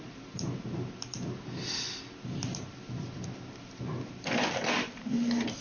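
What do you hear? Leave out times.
About ten sharp single clicks of a laptop's pointing device, spaced irregularly.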